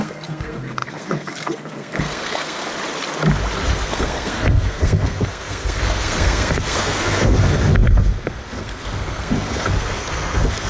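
Kayak on a river: at first a paddle dipping, with water dripping off the blade. From about three seconds in, shallow water rushes over rocks in a riffle, with wind buffeting the microphone in a low rumble.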